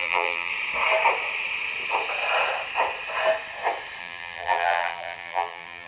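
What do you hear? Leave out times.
Sound decoder of a Märklin 55077 gauge 1 BR 78 steam-locomotive model playing steam sounds through its small loudspeaker: a steady hiss with short exhaust chuffs on top.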